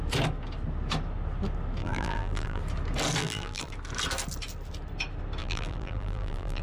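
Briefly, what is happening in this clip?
Heavy steel tow chains clanking and rattling against hooks and the truck's frame as they are hooked up, in irregular sharp clinks, over a steady low engine idle.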